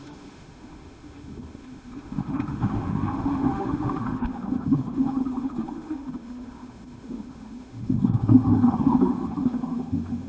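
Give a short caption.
Scuba diver breathing through a regulator, heard underwater.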